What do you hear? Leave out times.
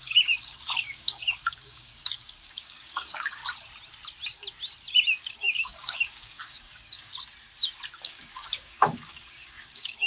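A chorus of small birds chirping and singing, with water dripping and trickling off a canoe paddle.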